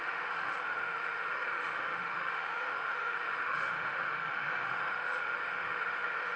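Hydraulic pump of a 1/15-scale RC Hitachi ZX135 excavator running with a steady whir, with low tones that shift as the stick and bucket move, and a few faint ticks.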